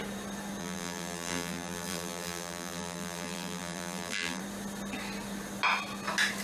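Cooking utensils knocking against pans and vessels: about five sharp clanks in the second half, two of them loud, over a steady low hum.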